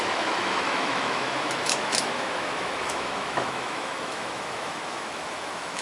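Road noise of a passing car fading away as it recedes, with a few sharp, high-pitched ticks scattered through it, two close together about one and a half seconds in and two more near the end.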